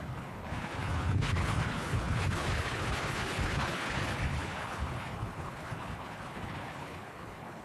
Changhua County, Taiwan - The sound of the wind
The sound of the wind, Zoom H6
4 January 2014, ~14:00